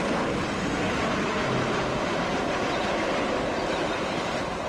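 Boeing 737-800 airliner's twin turbofan engines as it touches down and rolls along the runway: a loud, steady jet rush.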